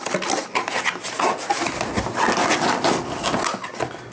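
Cardboard product box being opened by hand: irregular rustling and scraping of cardboard flaps and a paper tab, with sharp clicks and taps, the loudest one near the end.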